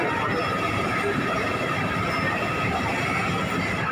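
Supermarket background noise: a steady hum with faint, indistinct voices.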